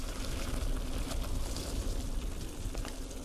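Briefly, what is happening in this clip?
Mountain bike being ridden along a wet, rooty forest trail, picked up by an action camera's built-in mic: a steady low rumble of rolling and wind noise with many small clatters and knocks as the bike goes over bumps.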